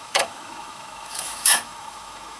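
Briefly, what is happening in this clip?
Scattered light clicks and taps of a plastic needle pusher tool and steel needles on a knitting machine's metal needle bed.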